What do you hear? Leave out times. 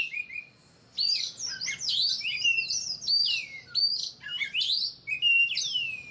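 Caged oriental magpie-robin (kacer) singing a long, loud bout of rapid, varied whistled phrases packed with imitated calls ('full isian'), with brief pauses between bursts.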